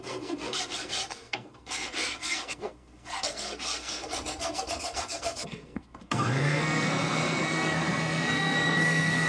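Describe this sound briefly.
Half-round file rasping on a wooden guitar neck heel in repeated strokes.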